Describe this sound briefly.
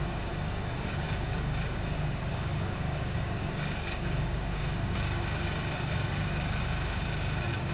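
Bombardier Innovia APM 100 light-rail car running along its guideway on rubber tyres, with a heavy steady rumble.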